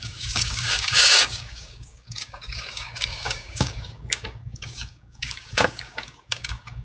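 Gloved hands handling laptop internals: a rustling stretch of scraping and shuffling, then a few sharp clicks and taps of plastic and metal parts, the loudest about five and a half seconds in.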